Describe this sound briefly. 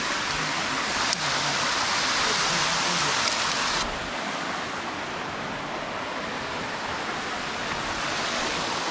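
Steady rush of water from a mountain stream and waterfall.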